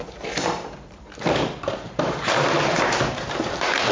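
Cardboard toy box being opened by hand: after a quiet start, the lid scrapes and slides off and the cardboard and plastic packaging rustle, with a few sharp clicks, from about one and a half seconds in.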